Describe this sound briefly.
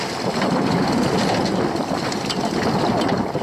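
Sea slapping and splashing against the side of a small open fishing boat, with wind on the microphone and scattered knocks and clatter as crab and lobster pots are handled on deck.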